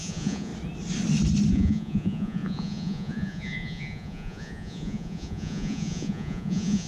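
Small birds chirping in short, curving calls over a faint outdoor hiss that swells and fades, with one low bump about one and a half seconds in.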